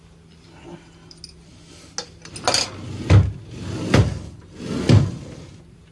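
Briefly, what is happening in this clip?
Makita slide miter saw handled by hand.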